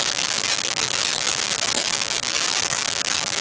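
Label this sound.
room noise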